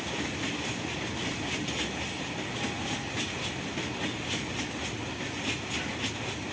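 Freight train of open-top wagons rolling over a railway bridge: a steady rumble of steel wheels on rail, with clickety-clack as the wheels cross rail joints.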